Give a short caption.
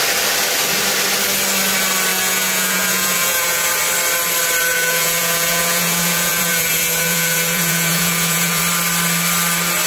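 Angle grinder in a 45-degree chamfering guide grinding along a tile edge, cutting a 45-degree bevel. It runs steadily under load, an even pitched hum over the grinding noise.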